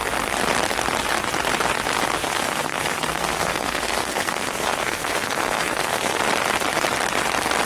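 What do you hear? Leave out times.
Rain falling steadily: a loud, even hiss of drops with no break.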